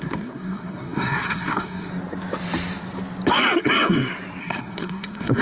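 Knocks and scrapes of a wooden board being handled and set in place, with a few sharp knocks from about three and a half seconds in, over a steady low hum.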